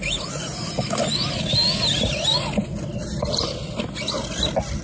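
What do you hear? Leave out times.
Arrma Big Rock RC monster truck driving on grass: its electric motor whines up and down in pitch in three bursts of throttle.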